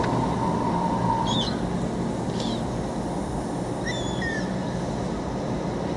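Steady low rumble of a running automatic car wash, heard from inside a waiting car. A few short high chirps come in about one and a half, two and a half and four seconds in.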